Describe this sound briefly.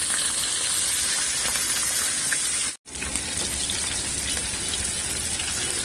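Pomfret fish frying in hot oil in a kadai, sizzling steadily.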